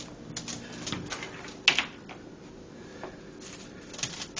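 Irregular light clicks and crinkly rustles in two clusters, with one sharper click about one and a half seconds in.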